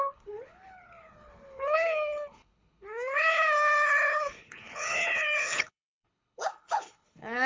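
A girl imitating a cat, giving about five drawn-out meows that rise and fall in pitch, one of them long, followed by two short sounds near the end.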